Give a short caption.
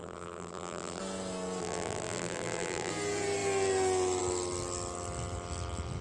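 Radio-controlled model warplane's nitro engine on a fly-by.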